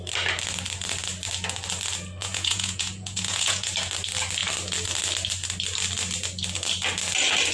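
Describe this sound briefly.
Mustard seeds crackling and popping in hot sesame oil in an iron kadai.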